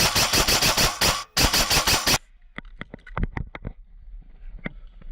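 Airsoft rifle firing full-auto right by the microphone: a rapid burst of about two seconds, a brief break, then a shorter burst of under a second. Scattered single sharp clicks follow.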